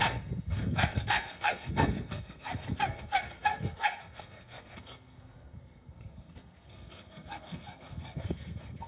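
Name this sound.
hand saw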